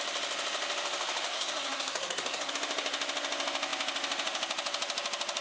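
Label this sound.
power hammer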